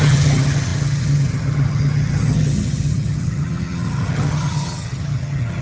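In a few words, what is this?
motorcycles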